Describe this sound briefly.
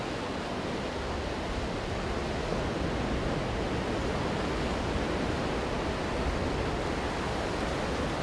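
Ocean surf breaking on a sandy beach: a steady, even rush of water with no single wave standing out.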